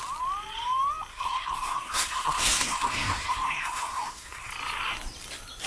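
Whistled bird calls: a couple of rising glides, then a string of short notes at about the same pitch. Footsteps crunch and rustle through dry leaf litter.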